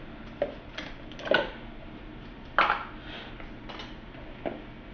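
Kitchen bowls and measuring cups being handled and set down on a counter: about five clinks and knocks, the loudest nearly three seconds in.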